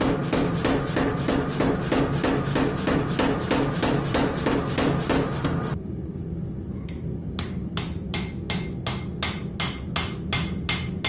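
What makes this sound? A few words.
hammer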